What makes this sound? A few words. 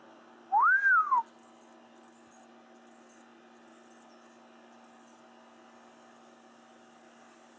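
whistle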